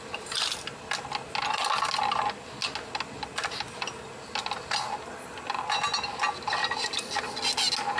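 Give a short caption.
Irregular small clicks and rattles from a 1/34-scale diecast model front-loader garbage truck being handled by hand, its plastic lift arms and forks being moved and its wheels rolling on concrete.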